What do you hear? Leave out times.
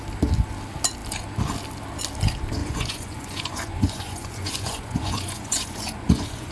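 Hand kneading soft, oily yeast dough in a glass bowl: faint, irregular squelches and slaps of the sticky dough, with light knocks and clinks against the glass.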